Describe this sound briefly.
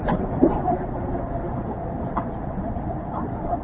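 Kintetsu electric train running through a subway tunnel, heard from inside the car: a steady rumble of wheels on rail.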